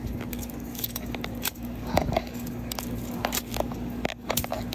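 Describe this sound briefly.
A spiral metal stake striking and scraping the shattered plastic and glass pieces of a Samsung SGH-A837 flip phone on concrete: irregular sharp clicks, cracks and crunching. A steady low hum runs underneath.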